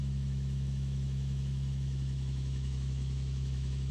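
Nissan 350Z's 3.5-litre V6 idling steadily with a freshly installed plenum spacer, with no vacuum-leak hiss to be heard.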